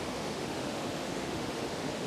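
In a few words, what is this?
ambient noise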